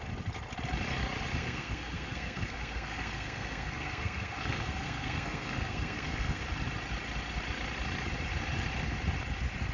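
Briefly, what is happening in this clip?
Dirt bike running along a gravel road.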